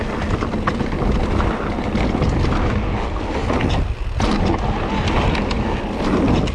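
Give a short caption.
Mountain bike riding a rough trail: continuous tyre roar and rattling of the bike, with wind buffeting the microphone.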